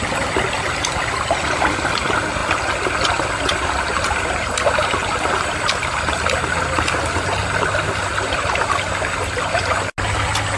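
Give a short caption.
Shallow stream running over stones, a steady trickling wash.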